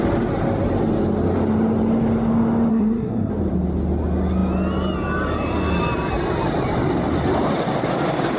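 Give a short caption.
Blue Streak's wooden roller coaster train running on its track: a loud, continuous rumble.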